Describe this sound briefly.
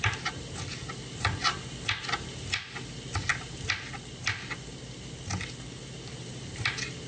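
A dull knife chopping a green bell pepper on a cutting board.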